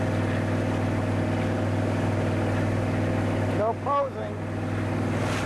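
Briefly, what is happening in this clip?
Motorboat engine running steadily under way, heard from on board over the rush of the wake.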